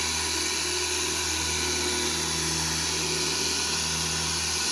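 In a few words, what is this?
car polisher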